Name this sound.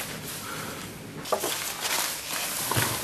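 metal tools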